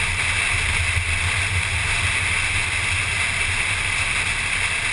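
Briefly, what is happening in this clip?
Steady wind and road noise of a car driving at speed, picked up by a camera mounted outside on the hood: a constant rush with a low rumble underneath.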